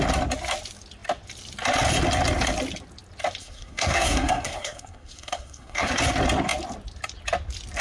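Old pull-start outboard motor being cranked by hand with its recoil starter: about five pulls roughly two seconds apart, each a second-long rush of rope and turning engine, with a sharp click between pulls. The long-idle motor, set on choke, does not catch.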